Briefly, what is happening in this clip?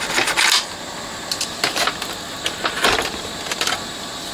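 Scattered small clicks and knocks of a screwdriver and the plastic case and parts of a Telefunken CR100 boom box being handled during disassembly.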